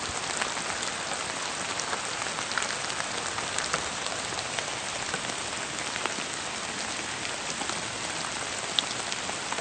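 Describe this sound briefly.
Steady rain falling: an even hiss dotted with sharp individual drop ticks.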